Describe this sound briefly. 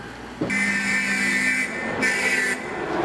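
Road traffic passing on a highway: vehicle engines and road noise.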